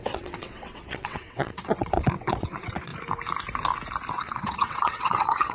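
Liquid poured from a stainless-steel jug into a plastic cup, in uneven trickles and splashes that get busier partway through and stop just before the end.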